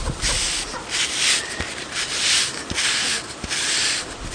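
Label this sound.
grooming brush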